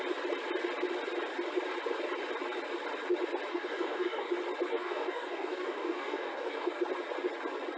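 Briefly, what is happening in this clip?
Electric kettle heating water towards the boil: a steady rushing noise with frequent small crackles, its strongest part fairly low in pitch. This is the noisy heating stage before the rolling boil.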